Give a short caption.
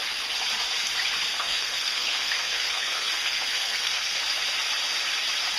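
Rain-swollen cave stream pouring and splashing down over rocks.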